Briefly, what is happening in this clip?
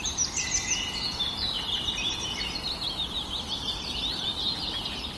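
Several songbirds chirping and singing: a continual run of short, high chirps and quick trills, busiest in clusters rather than at an even rhythm.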